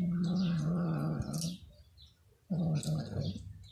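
A cat growling twice: a low, steady, slightly wavering growl lasting nearly two seconds, then a shorter one about a second later.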